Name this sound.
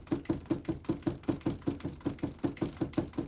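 cat paws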